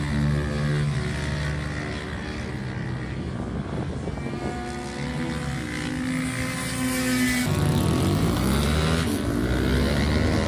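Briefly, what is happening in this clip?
Several small racing motorcycles lapping, their engines revving up and down through the gears as they accelerate and brake.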